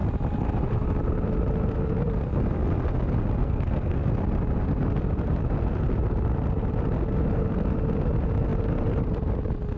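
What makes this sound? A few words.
motorcycle engine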